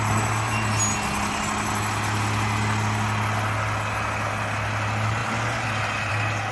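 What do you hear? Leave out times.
Mack LR garbage truck's diesel engine running with a steady low drone as the truck creeps forward.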